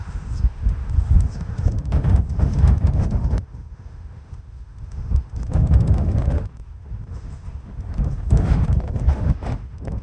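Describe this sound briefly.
Road traffic passing in waves of low rumble.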